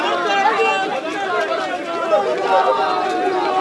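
Crowd of men talking and shouting over one another, many voices at once with no single speaker standing out.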